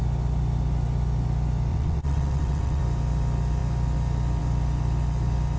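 Steady machine drone of a 3-ton Goodman air conditioner condenser running, its compressor and fan started through an ICM870-16A soft start, mixed with a 6300-watt Craftsman portable generator's engine running under the load.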